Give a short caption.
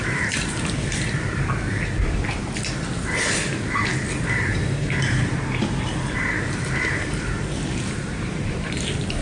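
Fingers mixing rice and curry on a steel plate, with small sharp clicks and scrapes, and eating sounds. In the background a bird calls in short runs of repeated notes, several times.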